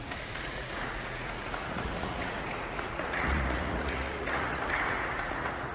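Audience applauding, a dense patter of clapping that grows louder about halfway through and then eases slightly.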